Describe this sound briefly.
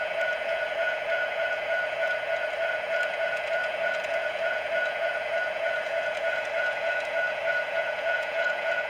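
Model freight train rolling past on the layout track: a steady electric motor whine with an even, regular pulsing as the cars roll by.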